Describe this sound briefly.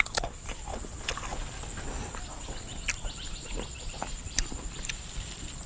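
Close-up eating and food-handling sounds: a green fruit and leaves torn and picked over, a bite of Isan lemongrass mieng taken, with scattered crisp clicks and crunches. A steady low rumble runs beneath.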